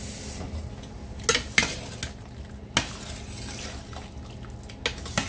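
Metal ladle stirring a thick stew in a stainless steel pot, clinking sharply against the pot's side about five times.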